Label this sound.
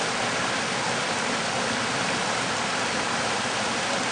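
river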